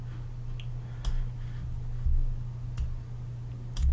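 A few faint, scattered computer mouse clicks, about three over four seconds, with a couple of soft low thumps, over a steady low hum.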